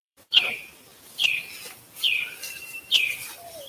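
A bird singing: a series of four clear whistled notes, each sliding downward, about one a second, quieter than the preacher's voice.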